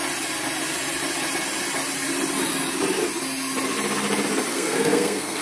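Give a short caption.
Electric hand mixer running steadily, its beaters churning thick cake batter in a bowl.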